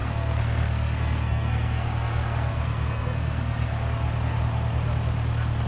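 Single-engine propeller light aircraft on its landing approach: a steady, low engine and propeller sound.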